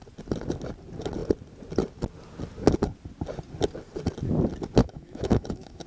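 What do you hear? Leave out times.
Crampon-shod mountaineering boots crunching step by step in snow, in an uneven rhythm.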